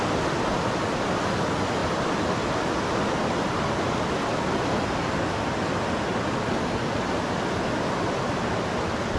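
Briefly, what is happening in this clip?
Shallow, rocky mountain river rushing over stones and through riffles: a steady, even rush of water.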